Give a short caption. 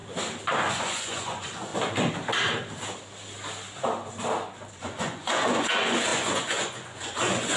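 A deep freezer's cardboard shipping box and packing being worked open by hand: irregular scraping, rubbing and knocking of cardboard.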